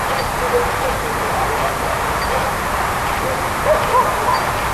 Unnamed Road, Antigonos, Ελλάδα - Corn Fields
Record by: Alexandros Hadjitimotheou
Αποκεντρωμένη Διοίκηση Ηπείρου - Δυτικής Μακεδονίας, Ελλάς, 8 August, ~03:00